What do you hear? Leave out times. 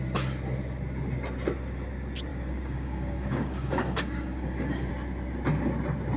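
Diesel engine of a Hitachi Zaxis 110 crawler excavator running steadily as the machine works over loose dirt, with several sharp clanks from the machine scattered through it.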